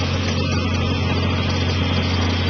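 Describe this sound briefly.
Tractor diesel engine and pull-type forage harvester running steadily under load while chopping corn silage, heard from inside the tractor cab as a steady low drone.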